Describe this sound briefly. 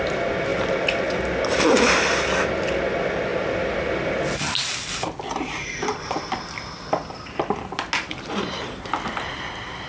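Close-up eating sounds: wet, squishy chewing and mouth clicks from soft, cheesy bread, over a steady room hum.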